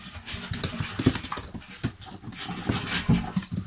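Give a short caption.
Puppies playing with a plush toy and a cardboard box: a stream of short scratches and clicks from claws, toy and cardboard, with brief small puppy vocal sounds now and then.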